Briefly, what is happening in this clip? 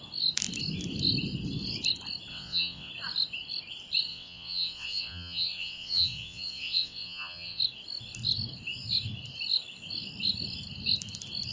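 Night chorus of frogs and insects at a waterhole.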